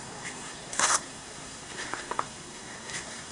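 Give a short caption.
A few sharp clicks and short rustling scrapes, with quiet stretches between them.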